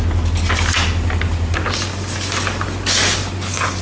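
Paper instruction booklet rustling as its pages are handled and the booklet is turned over, with a sharp crinkle about a second in and a louder rustle about three seconds in. A low hum fades out about two seconds in.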